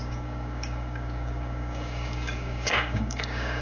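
A single sharp click about three seconds in, followed by a couple of faint ticks, as a playing-card-sized oracle card is picked up from the deck. A low steady hum sits underneath throughout.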